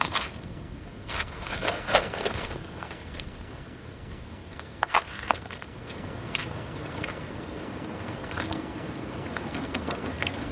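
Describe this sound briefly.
A shovel digging into creek gravel and dry leaf litter, with irregular scraping and crunching strokes.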